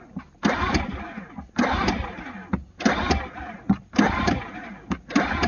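Recoil pull-starter of an Einhell TC-IG 2000 four-stroke inverter generator pulled five times in a row, a little over a second apart. Each pull whirs the engine over without it firing: it refuses to start, the hard-starting weakness the owners know from this generator.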